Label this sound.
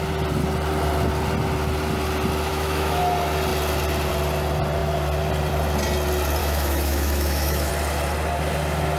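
skid steer engine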